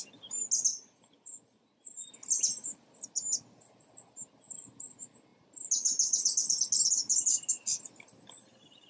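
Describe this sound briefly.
Wild birds chirping and calling in short bursts of high notes.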